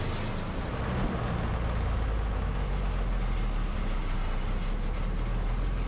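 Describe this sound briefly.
MSRTC bus engine running under steady road noise, heard from inside the bus on the move.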